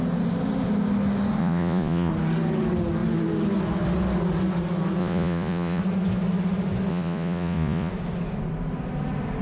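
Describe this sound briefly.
BTCC touring cars with 2-litre turbocharged four-cylinder engines racing past trackside in a continuous stream. Several engine notes overlap, each rising as a car accelerates and dropping back at each gear change.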